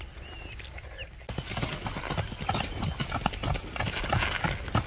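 Hoofbeats of horses clip-clopping along a road: a ridden horse leading two Mangalarga Marchador mares. The hoofbeats start abruptly about one and a half seconds in and grow louder as the horses come closer.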